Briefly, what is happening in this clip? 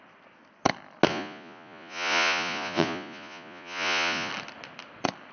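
A 50mm 19-shot firework cake (Fantazia MFS-501) firing.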